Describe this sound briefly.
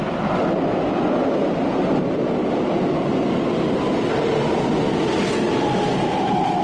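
Keikyu 1000 series 1800-subseries electric train running into an underground station and braking: a steady rumble of wheels on rail, with a whine that falls in pitch as it slows.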